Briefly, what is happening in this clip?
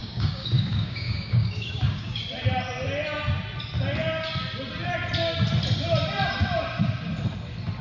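Live sound of a basketball game in a gym: a ball bouncing on the hardwood floor and players and spectators calling out, echoing in the hall.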